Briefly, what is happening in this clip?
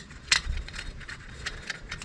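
Small, irregular clicks and taps of a carbon-fibre exhaust heat shield, its bolts and washers knocking against the exhaust pipe as the bolts are threaded in loosely by hand.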